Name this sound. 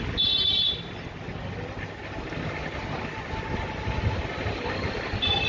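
vehicle horn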